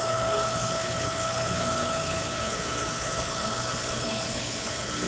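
Power unit of a Southworth scissor lift table running steadily as the table rises, a constant motor hum with a steady whine.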